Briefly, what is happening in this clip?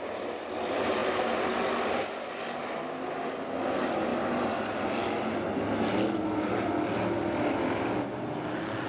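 A pack of V8 street stock cars racing on a dirt oval, their engines loud and continuous, swelling and easing as the cars pass through the turns.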